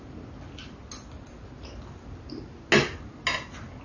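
Metal chopsticks and spoon tapping against a stainless steel compartment tray: three short, light clinks, one about half a second in and two close together about two and a half seconds in, with near silence between them.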